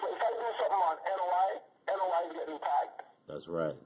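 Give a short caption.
Speech: a voice talking in quick phrases with short pauses between them.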